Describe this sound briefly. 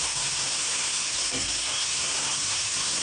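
Chicken pieces sizzling steadily in a little oil in a nonstick wok, frying until cooked through.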